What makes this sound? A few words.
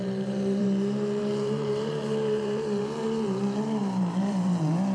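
diesel truck engine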